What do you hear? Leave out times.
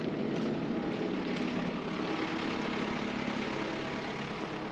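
Farm tractor engine idling steadily close by.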